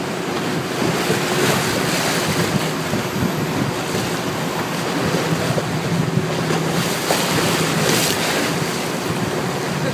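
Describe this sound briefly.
Wind buffeting a phone microphone on a boat at sea, with the wash of sea water beneath, broken by a few sharper gusts.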